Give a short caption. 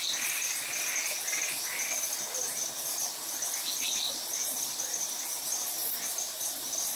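Night chorus of crickets trilling steadily without a break.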